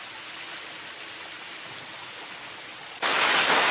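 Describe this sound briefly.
A shower spray running steadily, heard on an old film soundtrack.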